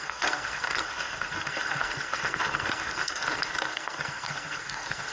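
Mountain bike rolling downhill over a grass track, heard through the rider's action camera: faint tyre noise with scattered rattles and clicks from the bike, and sharp knocks about half a second in and near three and a half seconds in as it goes over bumps.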